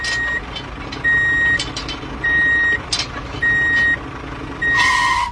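Vehicle reversing alarm beeping five times at an even pace, one steady tone each, over a steady low engine rumble. A short burst of hiss with a lower tone comes near the end.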